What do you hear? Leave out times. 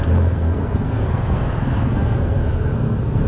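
Small single-cylinder dual-sport dirt bike engine running on and off the throttle, its pitch rising and falling, under heavy rushing noise from riding over a gravel riverbed.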